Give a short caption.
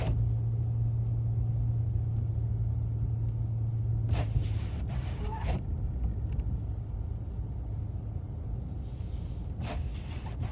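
Car driving on a snow-covered, unplowed road, heard from inside the cabin.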